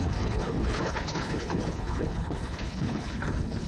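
Wind rumbling on the microphone over water lapping against the side of a small boat, with scattered small knocks.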